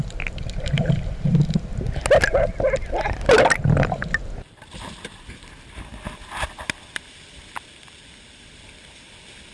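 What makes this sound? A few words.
water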